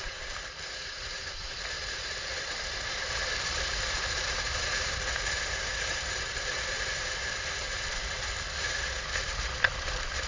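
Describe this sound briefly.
Steady hiss of wind and road noise from a moving motorcycle, heard through a camera mounted on the bike, with a faint steady high whine.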